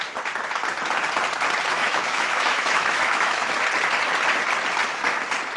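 Crowd applause, a dense steady clapping that cuts off suddenly near the end.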